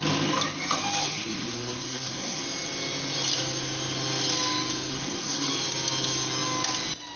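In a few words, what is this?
juicer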